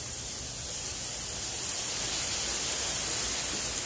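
Steady, even hiss of background noise with no distinct events, growing slightly louder in the middle.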